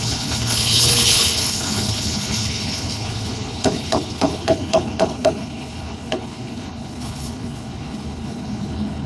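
A quick run of seven sharp knocks on a hard tiled surface, about four a second, each with a short ring, then one more single knock about a second later, over a steady background hiss.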